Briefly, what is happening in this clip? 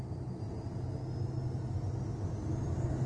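Avro RJ85's four Honeywell LF507 turbofans spooling up for takeoff, heard from inside the cabin: a faint whine rises steadily in pitch.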